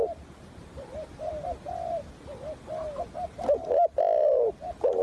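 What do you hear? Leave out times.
Spotted dove cooing in repeated broken, stuttering phrases of short coos, the 'cà lăm' style of call that trappers use from a decoy bird to lure wild doves. A few sharp clicks fall between some phrases.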